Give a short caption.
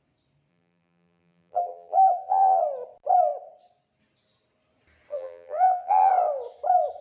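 Spotted dove (tekukur) cooing.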